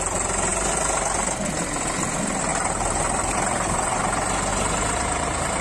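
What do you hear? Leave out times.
Eicher 485 tractor's diesel engine running steadily under load, pulling a trolley heaped with soil.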